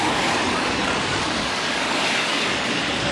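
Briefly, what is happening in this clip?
Road traffic on a rain-soaked avenue: tyres hissing on wet asphalt.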